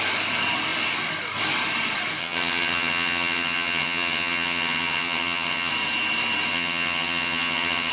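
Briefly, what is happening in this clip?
Electric food processor motor running at a steady pitch, mixing a thin cake batter of eggs, sugar, melted butter and milk.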